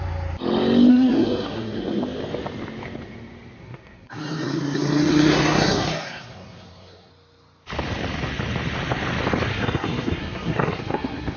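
BMW F750GS parallel-twin motorcycle riding past, two separate passes that each swell and fade, one on the stock exhaust and one on an Akrapovič slip-on. About two-thirds of the way in it becomes onboard riding sound with the Akrapovič slip-on: the engine running under steady wind noise with irregular buffeting.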